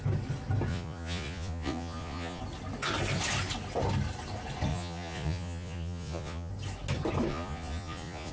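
Cabbage wedges dropped into a pot of beef broth, splashing several times. A low steady hum runs underneath.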